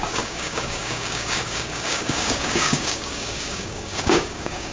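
Rustling and scraping of cardboard and packing as hands dig into a shipping box, then a single sharp knock about four seconds in as a styrofoam shipping box is lifted out.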